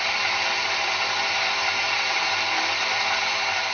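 YORK PS-100 NA electric water pump running loud and noisy with a steady whir: the sign of its worn, rusted motor bearing.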